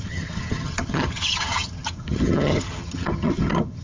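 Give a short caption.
Rustling and scraping from a person shifting about and handling small hardware.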